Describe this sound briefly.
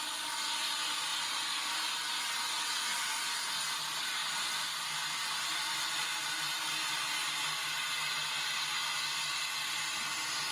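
A steam train giving a steady, loud hiss, with a faint low hum underneath.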